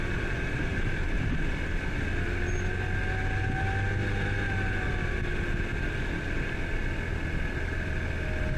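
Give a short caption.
Kymco Agility 50cc scooter engine running on the move, its pitch slowly rising and falling with speed, under a steady hiss of wind and tyres on a wet road.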